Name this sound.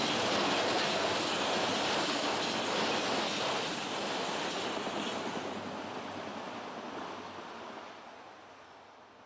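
freight train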